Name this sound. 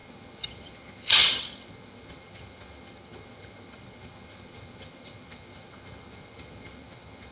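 highlighter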